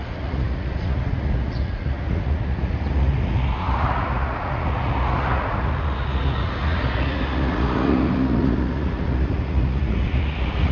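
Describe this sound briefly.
Steady road and tyre rumble of a car driving through town.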